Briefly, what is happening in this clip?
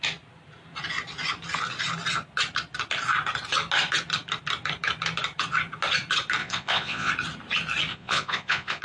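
A metal spoon stirring glue and green colouring in a ceramic bowl, scraping and clicking rapidly against the bowl.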